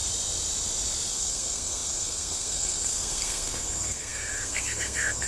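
Steady, dense, high-pitched chorus of summer insects buzzing in the surrounding woods. A few short, higher chirps come through in the second half.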